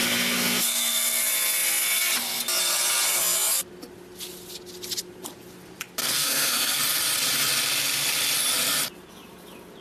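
Table saw cutting a hardwood handle block: a cut lasting about four seconds, a pause, then a second cut of about three seconds that stops sharply.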